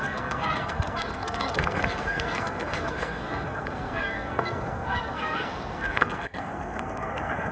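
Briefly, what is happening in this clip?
Geese honking over and over, many calls overlapping, with scattered sharp clicks over a steady background hiss.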